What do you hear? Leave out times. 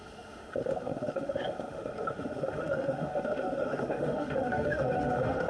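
Underwater recording of scuba regulator bubbles gurgling.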